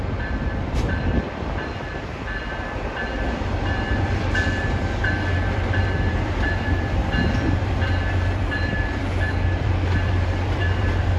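Locomotive bell ringing steadily, about one and a half strikes a second, over a train engine's low steady drone that grows louder about three and a half seconds in, as the train gets under way.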